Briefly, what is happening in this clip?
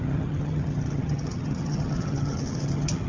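Steady low background rumble, with faint rustling and a couple of light clicks as the paper backing is peeled off the laminate shield of a plastic ID wristband.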